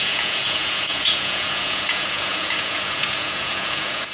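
Chopped garlic and shallots with spices frying in hot oil in a wok: a steady sizzle with scattered sharp pops of spitting oil.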